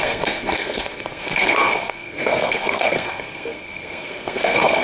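Screwdrivers, a ratchet and other hand tools carried in a leather tool belt clinking and knocking together with rustling, in four short bursts as the wearer moves.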